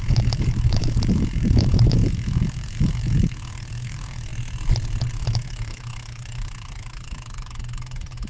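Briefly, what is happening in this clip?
Rumble and wind buffeting from a camera mounted on a vehicle travelling over a rough dirt and gravel track, with sharp rattles and clicks as it jolts over the bumps.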